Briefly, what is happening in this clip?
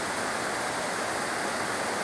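Heavy rain falling steadily on palm fronds and foliage, an even hiss of downpour.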